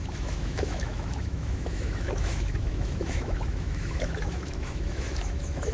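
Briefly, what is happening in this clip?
Kayak on a lake with small water splashes and drips at the hull and paddle, over a steady wind rumble on the microphone.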